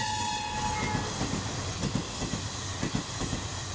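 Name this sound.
train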